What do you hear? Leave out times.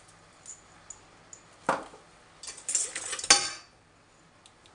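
Pepper mill grinding in runs of quick clicks over a stainless steel mixing bowl, with a few louder knocks and clatters against the bowl.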